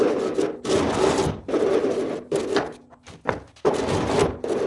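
Cut end of a 1-inch PVC pipe rubbed back and forth on a sanding disc to smooth it: a run of scratchy sanding strokes, about one a second, with a brief pause about three seconds in.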